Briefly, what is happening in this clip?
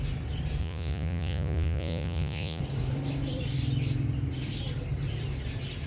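Pigeons in a cage cooing, with wing flapping and the chirping of small birds.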